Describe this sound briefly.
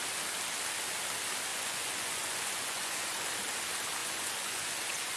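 Steady rainfall, an even hiss of many drops.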